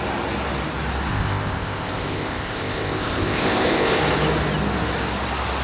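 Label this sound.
vehicle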